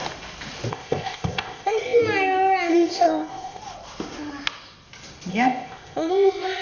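A young child's high voice singing, holding long, steady notes in two phrases with a pause between.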